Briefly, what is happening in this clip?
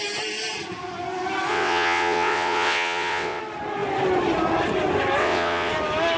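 Dirt late model race cars' V8 engines at speed on a dirt oval, the pitch climbing as they accelerate and falling away as they lift, over and over as the cars come by and go around, the sound swelling and fading with each pass.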